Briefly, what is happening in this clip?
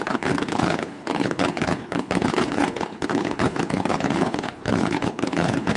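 Aerial fireworks barrage: many shells bursting in quick succession, the bangs running together with crackle into a near-continuous din.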